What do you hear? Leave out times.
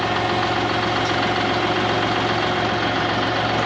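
Tractor engine idling steadily.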